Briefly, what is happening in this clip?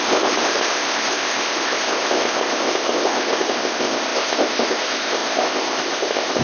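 Heavy rain pouring down in a steady, dense hiss during a storm.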